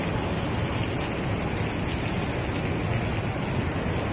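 Heavy rain falling steadily: a dense, even hiss with no break.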